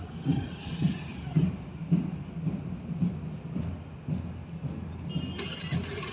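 Footsteps of a large column marching in step on a paved road, a regular beat of about two steps a second. A higher hissing noise joins near the end.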